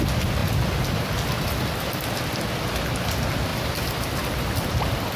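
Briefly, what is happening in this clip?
Rain falling onto shallow floodwater running over a street: a steady hiss with many scattered ticks of single drops hitting the water.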